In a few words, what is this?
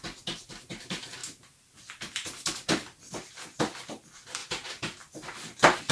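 dough pressing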